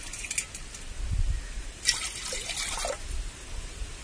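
Water splashing and trickling in an earthenware clay pot as water is poured in, in two short bursts about two seconds apart.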